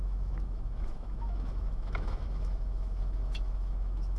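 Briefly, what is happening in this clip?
Inside the cab of a MAN TGA truck driving on a wet road: a steady low engine drone with tyre and road noise. Scattered light clicks and knocks come and go throughout.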